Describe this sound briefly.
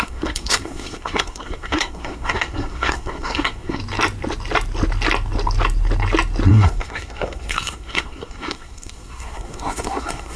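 Close-miked biting and chewing of thin-crust cheese pizza, a steady run of crisp crunches and wet chewing clicks.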